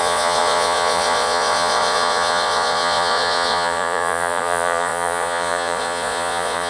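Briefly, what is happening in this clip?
Model diesel locomotives running past on a layout, giving a steady diesel engine drone.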